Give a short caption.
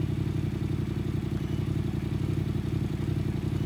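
Yamaha Ténéré motorcycle engine idling at about 1,400 rpm.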